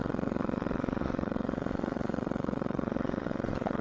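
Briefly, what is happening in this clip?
Walk-behind motor hoe (rotary tiller) running at a steady, even speed on its small air-cooled petrol engine, its tines working the soil between crop rows.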